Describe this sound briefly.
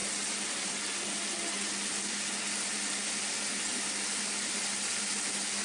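Sliced onions sizzling steadily in hot oil in a pan, over a low steady hum.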